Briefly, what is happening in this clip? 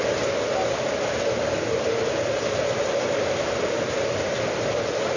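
Steady rain falling, an even hiss that holds the same level throughout.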